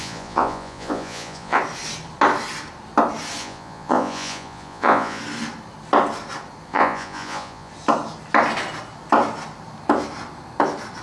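Chalk drawing straight lines on a blackboard: a string of short, sharp strokes, each starting with a tap and tailing off in a scrape, about one every two-thirds of a second.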